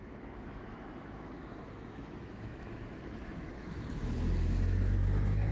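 Street traffic noise, then a car passing close by: its tyre and engine noise swells from about three and a half seconds in, peaks, and drops off sharply near the end.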